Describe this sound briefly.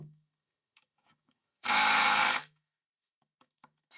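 Makita 10.8V cordless driver drill driving a long thin screw into wood.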